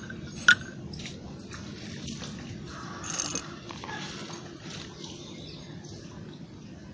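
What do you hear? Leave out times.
Steady background noise with a few short clicks and taps from the burnt circuit boards of a mobile phone charger being handled by hand.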